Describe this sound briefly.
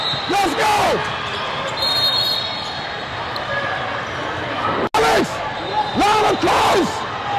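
A basketball bouncing on a hardwood court during a game, with sharp bounces at irregular intervals, over the steady chatter of a crowd echoing in a large hall.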